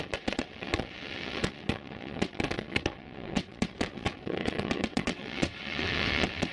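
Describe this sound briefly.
Aerial fireworks display: a rapid, irregular series of shell bursts going off as sharp bangs and pops.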